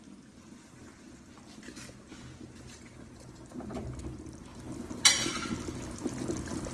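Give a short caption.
A pan of pepper-and-onion sauce simmering and sizzling as fried fish are laid in.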